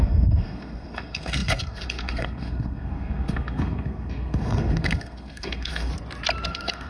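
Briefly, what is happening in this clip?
Irregular clicks, taps and scrapes of a clear plastic container and glass dish being handled as a horned frog is moved into the container.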